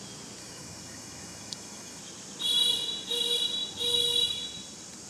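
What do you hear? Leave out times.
Steady high insect drone.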